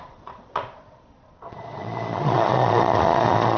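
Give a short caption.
About six light knocks as the plywood table is set onto its slides.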